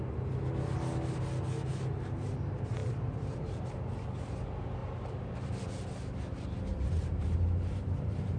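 Cloth rubbing back and forth over a rubber car floor mat in quick wiping strokes as the mat is cleaned.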